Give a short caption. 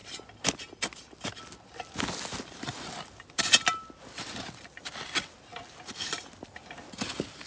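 Branches and dry brush being handled: irregular rustling and crackling with many sharp clicks and snaps.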